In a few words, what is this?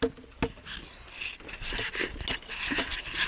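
hammer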